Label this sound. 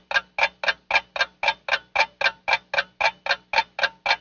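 clock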